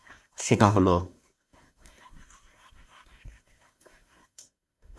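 Felt duster wiping a whiteboard: a run of faint, uneven swishing rubs as the writing is cleared.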